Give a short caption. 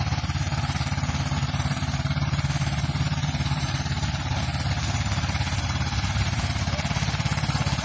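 Small engine of a rice threshing machine running steadily.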